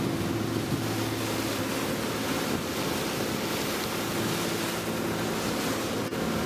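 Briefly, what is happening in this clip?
Wind buffeting the microphone over the sound of sea water.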